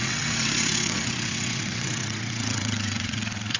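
Quad bike (ATV) engine running steadily, getting a little louder about two and a half seconds in.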